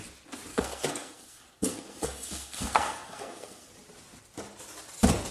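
Cardboard boxes being handled: flaps rustling and scraping as an inner box is worked out of a shipping carton, with a sharp thump about four and a half seconds in as a box is set down on the bench.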